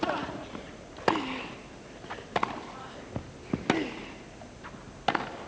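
Tennis rally: a racket strikes the ball five times, roughly once every second and a quarter, with softer knocks of the ball between strokes. A player gives a short grunt falling in pitch on several of the hits.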